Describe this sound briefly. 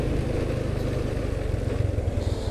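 Motorcycle engine running steadily while riding at an even speed, with road and wind noise.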